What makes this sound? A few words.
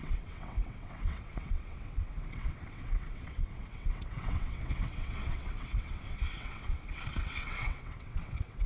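skis on snow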